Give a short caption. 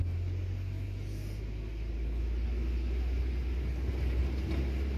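Work truck driving, heard from its open cargo bed: a steady low rumble of engine, road and wind on the microphone.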